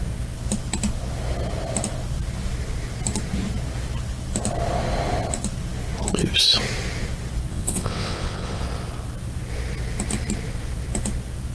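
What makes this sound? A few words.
clicks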